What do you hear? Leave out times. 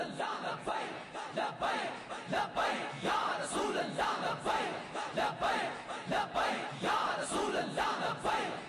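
A large crowd of men shouting religious slogans in unison.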